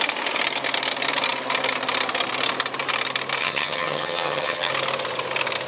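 FV432 armoured personnel carrier driving at speed: its Rolls-Royce K60 multi-fuel engine runs with a steady drone under the fast, continuous clatter of its steel track links.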